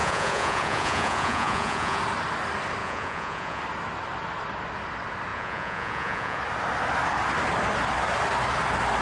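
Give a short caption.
Cars passing one after another on a highway, the tyre and engine noise swelling and fading with each pass.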